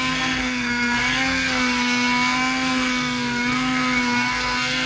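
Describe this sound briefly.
Snowmobile engine under way through deep snow.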